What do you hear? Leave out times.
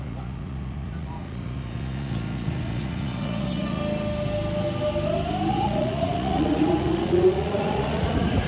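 London Underground Jubilee line train pulling away from a station, heard from inside the carriage.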